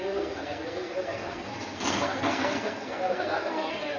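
People talking, with the words unclear.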